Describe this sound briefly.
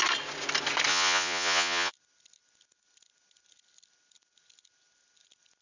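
A quick, irregular run of sharp metallic clinks and knocks, a few ringing briefly, from valve-train parts (valves, springs, retainers) and tools handled on a stripped cylinder head.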